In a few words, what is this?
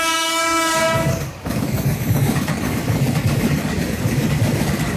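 commuter train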